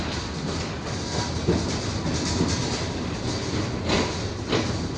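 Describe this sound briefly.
Tram running on rails: a steady rumble with irregular clicks and knocks from the wheels on the track.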